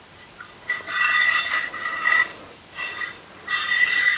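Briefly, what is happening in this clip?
The carriage of a non-bearing friction camera slider pushed by hand along its rail.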